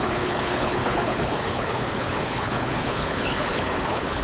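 Large rigid-frame dump truck's diesel engine running under load as the hydraulic hoist raises the body, with the rock load starting to slide out and rumble down near the end. The sound is a loud, steady rumble throughout.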